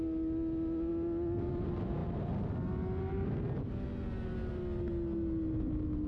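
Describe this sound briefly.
Kawasaki ZX-6R 636 inline-four engine running hard on track, with a rush of wind over the helmet-mounted microphone.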